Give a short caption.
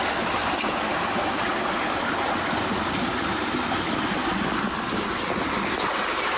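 Road and tyre noise of a car being driven.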